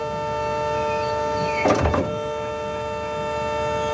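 Concrete pump running with a steady, multi-tone mechanical whine, and one heavy clunk about two seconds in. It is being run in reverse to push the mortar back out so it drops below the machine.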